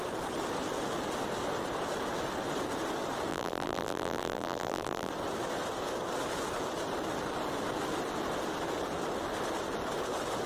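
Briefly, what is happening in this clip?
Steady rushing wind and road noise from a vehicle travelling at speed along a city avenue, an even roar with no distinct events.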